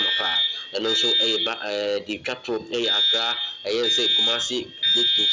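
A person talking continuously over the images, with a thin, steady high whistle sounding in short stretches alongside the voice.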